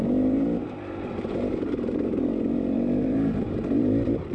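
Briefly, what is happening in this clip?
KTM dirt bike engine revving up and down under load as the bike climbs a rocky trail.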